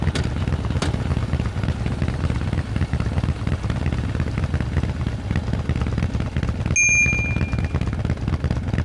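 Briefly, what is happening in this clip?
Harley-Davidson Forty-Eight V-twin on Vance & Hines exhausts, idling with an uneven low rumble and a rapid flutter.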